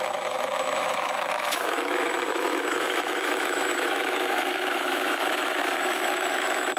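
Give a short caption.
ESS-Air sound unit in an RC P-47 playing a simulated engine running sound through its exciter.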